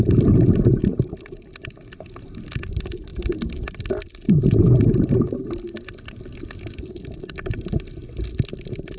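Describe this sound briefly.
Underwater scuba exhalation bubbles from a diver's regulator.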